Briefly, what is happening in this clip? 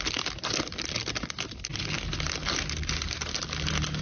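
Thin plastic packaging crinkling and rustling in the hands as clear plastic bags and a white poly mailer bag are handled and folded.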